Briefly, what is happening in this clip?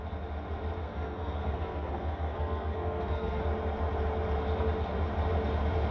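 Overland 4x4 driving at speed on a paved road: a steady low engine and tyre rumble with road noise, slowly growing louder.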